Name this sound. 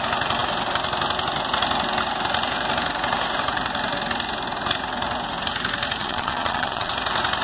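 tractor engine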